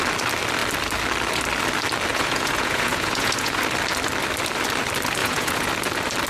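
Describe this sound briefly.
Soft rain falling steadily: an even hiss with many separate drops ticking sharply through it.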